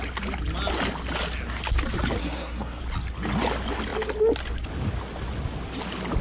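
Water splashing and sloshing with irregular knocks and clicks, over a low wind rumble on the microphone.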